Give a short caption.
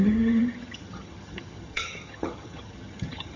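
Someone eating: cutlery clicks sharply against a plate a few times, with soft chewing sounds.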